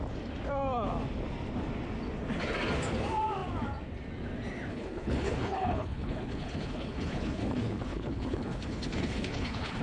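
Spinning roller coaster car running along a steel track: a steady, loud rumble of wheels on the rails. Short whoops from the riders come a few times.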